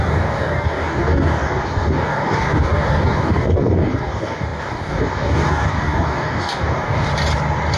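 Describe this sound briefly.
Departing passenger train rolling away along the track: a steady low engine rumble with scattered knocks and clanks from the coaches.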